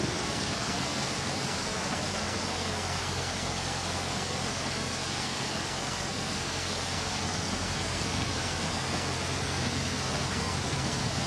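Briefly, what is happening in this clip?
Steady rushing noise of wind outdoors, even and unbroken.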